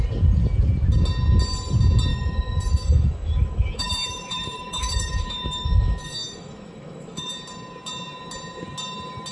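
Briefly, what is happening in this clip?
Small birds giving short chirps on and off, an evening bird chorus.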